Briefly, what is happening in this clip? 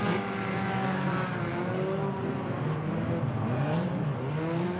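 Several banger racing car engines revving up and down at once, their rising and falling notes overlapping in a loud, continuous din.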